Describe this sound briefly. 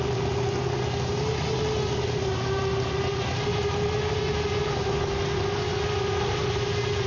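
FPV quadcopter's electric motors and propellers whining steadily as the drone holds a low hover.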